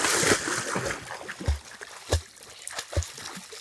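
German shorthaired pointer wading and splashing through shallow pond water, loudest in the first second and then fainter sloshing, with a few short low thumps.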